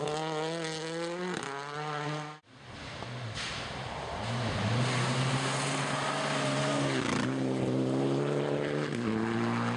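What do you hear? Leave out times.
Rally cars passing at speed, their engines revving hard, the pitch climbing and dropping back again and again through gear changes. It comes as four separate passes, each cut off abruptly.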